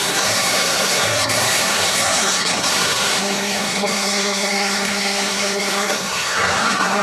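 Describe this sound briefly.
A workshop machine's electric motor running with a steady hum and whine.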